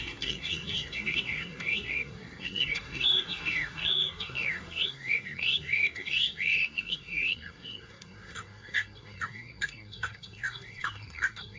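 Chinese hwamei singing: a rapid, varied run of loud whistled notes sliding up and down. After a brief pause about two-thirds of the way in, it switches to a quicker series of short falling notes.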